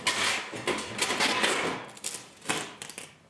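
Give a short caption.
Masking tape being unrolled and smoothed around a black steel stovepipe, with the pipe shifting and scraping on a stainless steel counter. The sound comes in irregular rustles and scrapes.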